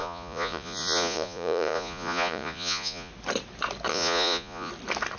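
Close-up eating sounds of people eating with their hands: chewing, biting and lip-smacking in quick, irregular wet clicks, with fingers sucked clean.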